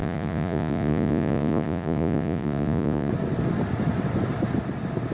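1966 Admiral Royal 106 window air conditioner running, with a steady hum from its motor and compressor. Its blower pushes air out of the front grille, which buffets the microphone with a rough, fluttering rush.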